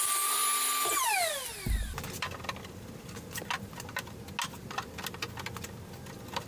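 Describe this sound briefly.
Metabo TS254 table saw and a shop vacuum running together, the vacuum switched on with the saw by a master-slave power module, with a steady high whine.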